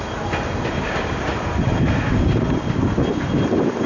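Steam locomotive running past, its exhaust and running gear growing louder about two seconds in.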